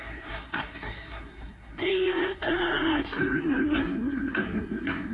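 Paper crinkling and short taps from a hand handling paper cutouts, joined about one and a half seconds in by a person's voice holding a long note that slowly falls in pitch.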